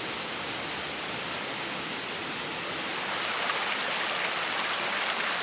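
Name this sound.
stream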